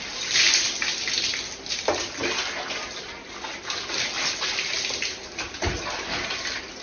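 Water poured from a plastic mug over a person's head and body, splashing onto a hard floor, with a heavier splash about half a second in and a couple of dull knocks.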